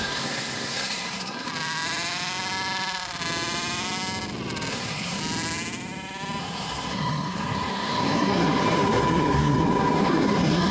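Small two-stroke engine of a 1/5-scale gas RC baja buggy, revving up and down in quick surges, then held at steady high revs and louder for the last few seconds.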